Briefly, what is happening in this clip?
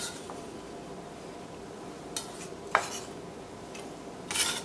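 Chef's knife chopping fresh basil on a wooden cutting board: scattered, irregular knocks of the blade on the wood.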